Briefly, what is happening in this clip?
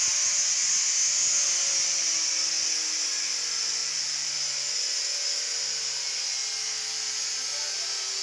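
Corded hand-held electric sander with an orange sanding pad, running against plywood as it is smoothed before polishing: a steady high whine whose pitch wavers as the pad is pressed and moved.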